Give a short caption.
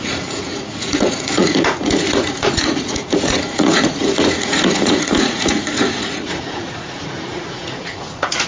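Hand brace with an auger bit boring into wood.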